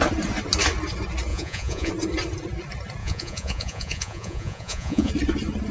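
Screwdriver working the small brass terminal screw of a plug coupling: faint small metallic clicks, with a quick run of about ten clicks a second a little past the middle. He is tightening it to see whether the screw draws in and clamps the loose contact tongue.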